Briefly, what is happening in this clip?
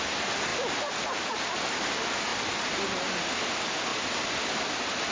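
Waterfall pouring onto rocks and into its pool: a loud, steady rush of falling water.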